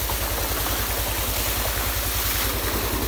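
A tubewell's outlet pipe pouring a heavy stream of water into a brick tank, with a steady rush and splash. Under it is a low, even, fast chugging of the pump's engine.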